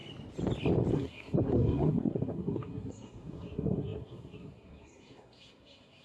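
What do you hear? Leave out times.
Small birds chirping in short, repeated, falling chirps.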